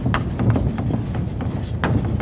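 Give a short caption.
Chalk writing on a blackboard: a string of sharp, irregular taps.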